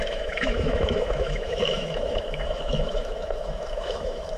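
Muffled water sloshing and gurgling around a submerged camera, with scattered small clicks and a faint steady high tone.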